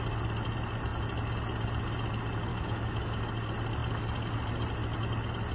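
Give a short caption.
A large engine idling steadily.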